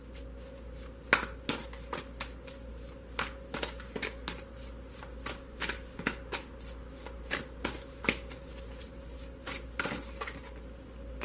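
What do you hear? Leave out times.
A deck of tarot cards being shuffled in the hands.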